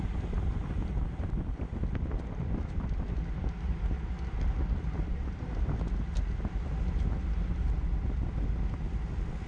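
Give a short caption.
Wind rushing over a camera microphone on a road bike ridden at about 25 mph: a steady low rumble, with a few faint clicks.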